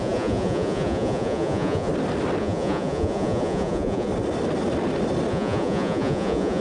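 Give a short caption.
2007 Triumph Sprint ST 1050 at road speed: steady wind rush over the microphone with the 1050 cc three-cylinder engine running beneath it, holding an even pace.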